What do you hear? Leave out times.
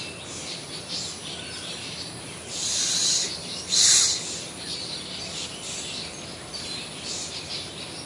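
Outdoor daytime ambience of small birds and insects: many short, scattered high chirps.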